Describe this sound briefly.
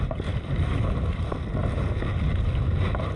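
Sea kayak being paddled through light chop: the paddle blades dip and splash irregularly and water slaps against the hull, under steady wind noise on the microphone.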